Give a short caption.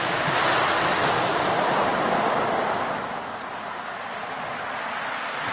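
Sea waves washing on a pebble beach.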